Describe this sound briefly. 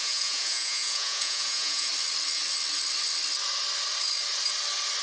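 Angle grinder grinding a steel knife blank made from an old metalworking file, held in a vise.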